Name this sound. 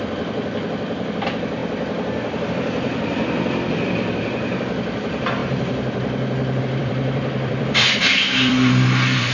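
engine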